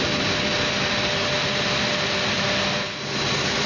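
Steady mechanical hum under an even hiss, dipping briefly about three seconds in.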